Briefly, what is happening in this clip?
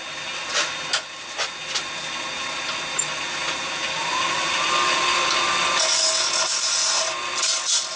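Robust wood lathe spinning a PVC pipe coupling while a turning tool cuts the plastic into long stringy shavings.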